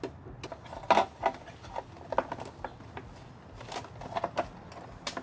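Hard plastic battery cover of a Jetson Bolt Pro e-bike being handled and pressed into place on the frame: a run of irregular plastic clicks and knocks, the sharpest about a second in and near the end.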